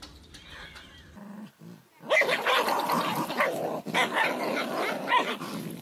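Two dogs growling and barking in a rough play-fight, tugging a toy between them. The growling starts loud about two seconds in, after a quiet stretch, and stops abruptly near the end.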